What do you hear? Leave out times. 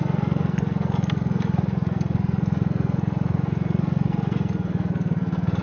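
Small motorcycle engine running steadily at low speed.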